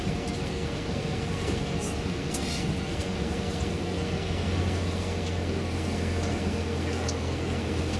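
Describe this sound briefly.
Tour coach's engine and road noise heard from inside the cabin.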